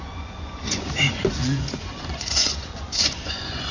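Girls shrieking and yelling in several short high-pitched bursts, heard from inside a car. There is a sharp click about one and a half seconds in.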